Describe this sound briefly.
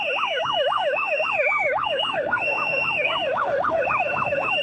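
Handheld megaphone's built-in siren sounding continuously in a fast warbling yelp.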